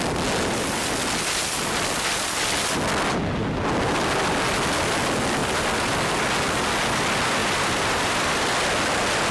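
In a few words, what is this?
wind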